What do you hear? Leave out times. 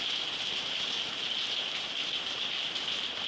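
Torrential rain pouring down onto rooftops, a steady dense hiss of countless drops.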